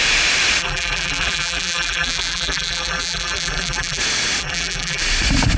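Steady rush of a waterfall, an even hiss with no rhythm to it. Near the end a few low thumps hit the microphone.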